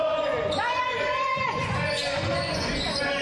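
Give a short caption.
Live basketball play on a hardwood gym floor: a basketball bouncing as it is dribbled, many short high squeaks of sneakers on the court, and players and spectators calling out.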